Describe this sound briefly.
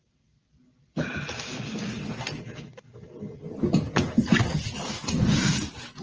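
Papers rustling and being handled close to a microphone, heard over a video call.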